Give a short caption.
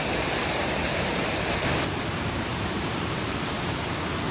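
Steady rush of mountain river water in a rocky gorge.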